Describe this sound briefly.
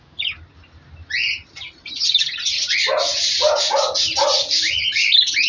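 Budgerigars chirping and chattering: many short rising chirps.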